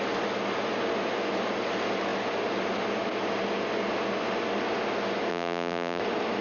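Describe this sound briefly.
Diesel engine of a heavy tracked land-clearing machine with a hydraulic boom, running steadily and loudly.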